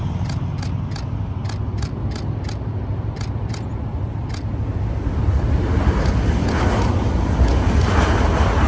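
Airbus A350-900 jet engines (Rolls-Royce Trent XWB) rumbling during landing and rollout. The rumble swells and grows broader about halfway through.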